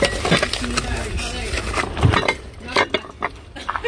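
Household items being handled: several sharp clinks and knocks of dishes and ceramic or glass objects being moved, with faint voices in the background.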